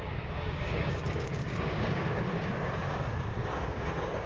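Airbus A380's four Rolls-Royce Trent 900 jet engines at taxi power: a steady jet rumble and hiss that grows a little louder from about a second in as the aircraft approaches.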